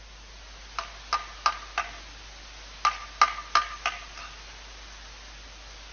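A steel trowel tapping a freshly laid brick to settle it in its mortar bed: eight sharp taps in two quick groups of four, each with a brief ringing note.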